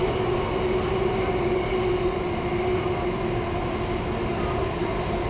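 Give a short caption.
Inside a Singapore Downtown Line MRT train running between stations: a steady rumble of wheels on track with a sustained electric motor whine that sinks slightly in pitch.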